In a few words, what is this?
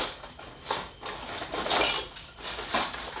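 metal parts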